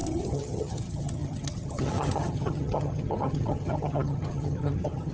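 Chickens clucking: a drawn-out call near the start, then a run of quick short clucks from about two seconds in, over a steady low rumble.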